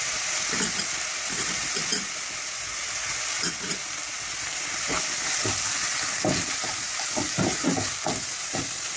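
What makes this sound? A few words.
frying food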